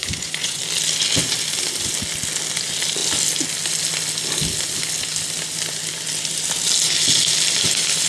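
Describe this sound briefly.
Flour-dredged sardines frying in olive oil in a frying pan.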